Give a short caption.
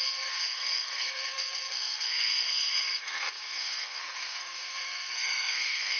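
Vertical belt sander running while small aluminium tabs are pressed against the belt to grind and smooth their edges, a steady hum under the grinding.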